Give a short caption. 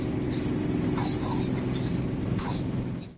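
Steel ladle scraping and knocking against a steel wok while rice is stir-fried, several separate scrapes over a steady low hum.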